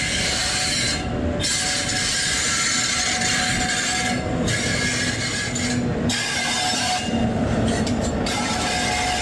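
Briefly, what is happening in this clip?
InterCity 125 High Speed Train under way: a Class 43 power car's diesel engine holds a steady drone over the rumble of the coaches on the track.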